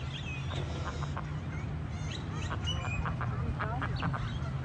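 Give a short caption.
A flock of white Pekin ducks quacking over and over.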